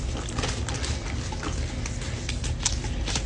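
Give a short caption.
Hands handling things out of sight.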